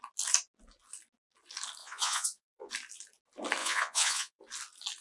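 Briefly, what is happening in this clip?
Hands mixing a wet, seed-laden bread dough of soaked flaxseed, oats and sesame with flour in a glass bowl.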